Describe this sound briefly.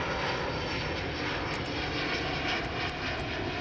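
Airbus A330-900neo's twin Rolls-Royce Trent 7000 turbofans at takeoff thrust as the airliner lifts off and climbs away: a loud, steady engine rush.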